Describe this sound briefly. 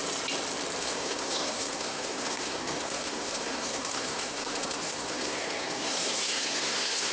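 Minapa vadas (urad dal fritters) deep-frying in hot oil in a kadai: a steady crackling sizzle.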